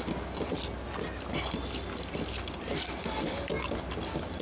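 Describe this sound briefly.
Eating by hand: a person chewing a mouthful, and fingers mixing rice with chicken curry on a steel plate, heard as a scatter of small irregular clicks.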